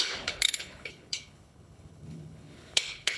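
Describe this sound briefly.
Ratchet wrench on a long extension and T45 Torx socket loosening the bolts of a Fiat MultiAir valve actuator assembly: short runs of ratchet clicking, with scattered metal clinks and knocks of the tool against the engine head.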